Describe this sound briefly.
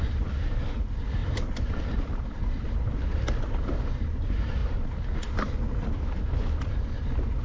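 Heavy wind rumble on the microphone of a camera riding along on a mountain bike, with frequent sharp clicks and rattles from the bike over rough trail.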